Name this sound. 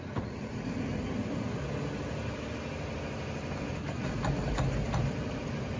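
garbage truck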